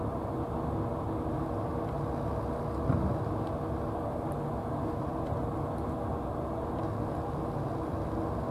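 A steady low mechanical hum with a few constant tones, like a motor running, and a brief faint thump about two and a half seconds in.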